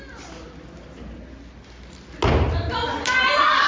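A step team's stomp on a wooden stage: a pause, then a single loud stomp about two and a half seconds in, followed by two sharp smacks and a performer starting to shout the next chant, all echoing in a large hall.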